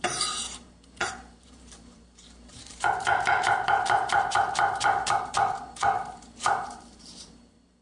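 A 52100-steel nakiri knife chopping cabbage on an end-grain wooden board. It opens with a crunching slice and a single knock, then a fast, even run of crisp chops at about four a second. The chops stop shortly before the end.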